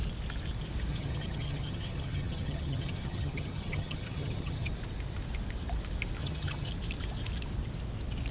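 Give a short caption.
Small wooden topwater frog lure being worked across a pond's surface, splashing and gurgling as it is pulled.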